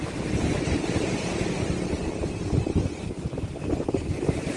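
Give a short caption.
Sea waves surging and breaking against a rock seawall, with wind buffeting the microphone in an uneven low rumble.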